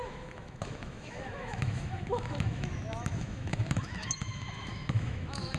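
A basketball bounced on a hardwood gym floor, about half a dozen sharp, irregular bounces roughly a second apart, with players' voices and court noise behind.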